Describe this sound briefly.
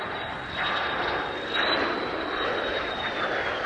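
Mitsubishi F-2 fighter's single F110 turbofan passing low and close with its gear down.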